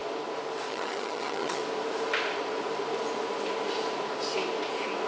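Whiteboard marker strokes, a few short faint scratches as lines are drawn, over a steady room hum and hiss.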